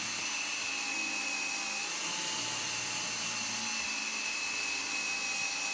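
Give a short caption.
G-Tech AirRam 2 cordless upright vacuum cleaner running while vacuuming carpet: a steady motor whine whose pitch wavers slightly up and down.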